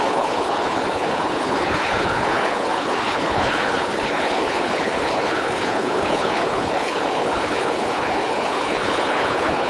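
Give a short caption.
Model jet turbine engine running at a steady speed.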